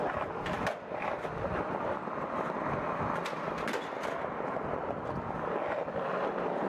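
Skateboard wheels rolling over a hard tiled floor, a continuous gritty rumble, with sharp clacks of the board about half a second in and twice around three and a half seconds in.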